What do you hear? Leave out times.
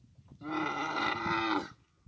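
Dromedary camels mating.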